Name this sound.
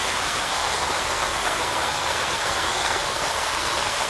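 stream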